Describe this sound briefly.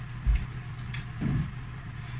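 Close-up eating sounds: crispy deep-fried chicken being bitten and chewed, with scattered sharp crunches and clicks and a few low thumps.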